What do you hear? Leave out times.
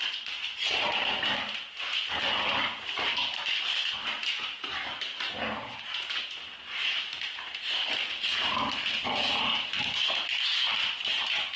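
Two Staffordshire bull terriers play-fighting over a tug toy, with near-continuous high whining and irregular rough vocal bursts. Their paws scuffle and click on the hard floor.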